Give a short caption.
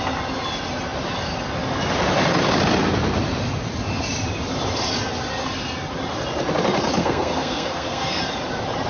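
Double-stack container well cars of a freight train rolling past at speed. The wheels make a steady rumble and clatter on the rails that swells as each car goes by, with occasional high wheel squeal.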